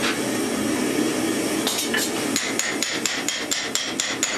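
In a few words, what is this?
blacksmith hammer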